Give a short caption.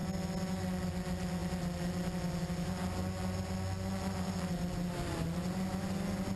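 Blade 350QX quadcopter's four brushless motors and propellers buzzing, heard from the camera mounted on the drone itself.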